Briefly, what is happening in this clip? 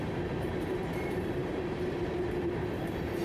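Empty rock gondola cars of a freight train rolling past: a steady rumble of steel wheels on rail, broken several times by brief high-pitched wheel squeals.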